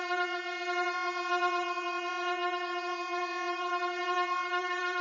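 Train horn sounding one long, steady blast at a single pitch.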